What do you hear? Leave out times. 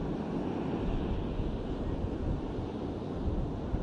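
Wind buffeting the microphone in a steady low rumble, with surf washing in the background.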